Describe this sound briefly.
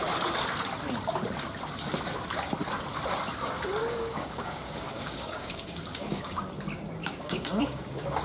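Water trickling and splashing in a nearly drained catfish pond, as catfish thrash in the shallow muddy water.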